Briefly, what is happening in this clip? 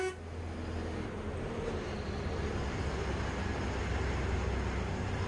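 A road vehicle driving on a hill road: a steady low engine and road rumble.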